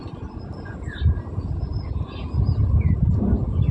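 Outdoor ambience of scattered short bird chirps, several brief separate calls, over a low, irregular rumble that grows louder from about halfway in.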